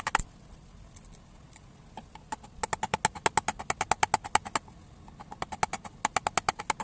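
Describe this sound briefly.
Carving gouge driven into wood by quick, light mallet taps, in runs of rapid sharp knocks with short pauses between them, cutting out the curved ridges of a wooden conch.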